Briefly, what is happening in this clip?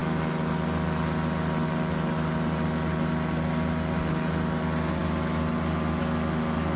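Ultralight aircraft's engine and propeller running steadily in cruising flight: a loud, even drone made of several steady tones that does not change pitch.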